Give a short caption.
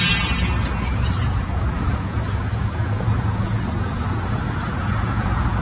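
Outdoor ambience: a low rumble of road traffic.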